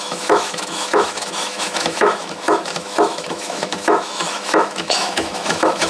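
Socket ratchet worked in short strokes, about two sharp clacks a second with faint clicking between them, as the Volvo 940 turbo's engine is turned over by hand at the crank so the new timing belt settles and the timing marks come round.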